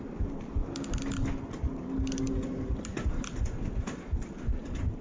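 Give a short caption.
Mountain bike rattling and clicking over a rough road, with wind rumbling on the microphone.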